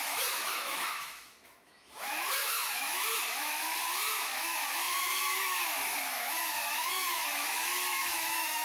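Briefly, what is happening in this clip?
Small ducted FPV quadcopter flying, its motors whining in several high tones that waver up and down with the throttle.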